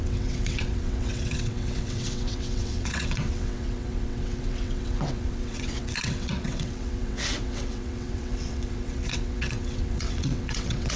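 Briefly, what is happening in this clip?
Scattered light clicks and scrapes of a spatula working textured paste through plastic netting and dipping into a jar, with the netting rustling as it is handled.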